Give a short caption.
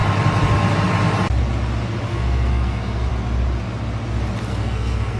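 Steady electrical hum of a running fiber laser welding machine and its cooling fan.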